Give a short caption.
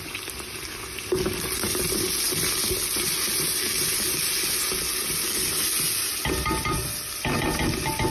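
Onions, garlic and tomato paste sizzling in hot oil in a stainless steel pot while a spatula stirs them.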